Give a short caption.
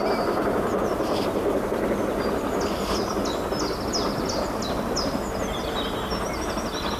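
LBSCR A1X Terrier 0-6-0T steam tank locomotive working in the distance, a steady low rumble under songbirds trilling and chirping in several spells.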